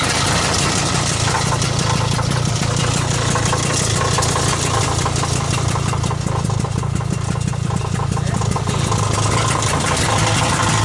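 1968 Ski-Doo Olympic snowmobile's two-stroke engine idling loudly and steadily, freshly started, with a rapid, even firing rattle.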